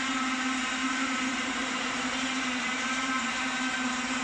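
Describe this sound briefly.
Caravan wheel mover's electric motors and gearboxes whining steadily as they drive the trailer's tyres, the trailer moving under remote control.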